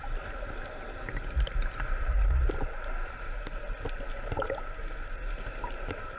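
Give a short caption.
Muffled underwater sound picked up through a camera's waterproof housing: a steady rush of water with bubbling and scattered knocks.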